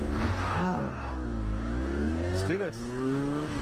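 Sport motorcycle's engine heard while riding: the revs fall about a second in, then climb steadily as the bike pulls away under throttle.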